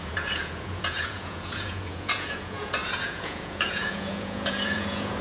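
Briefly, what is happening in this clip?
Small knife clicking and scraping against a plastic bowl as food is cut by hand, many short sharp ticks, over a steady low hum.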